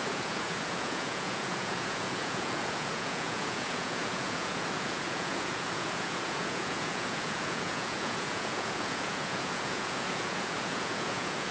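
Mountain stream rushing steadily over a small rocky cascade.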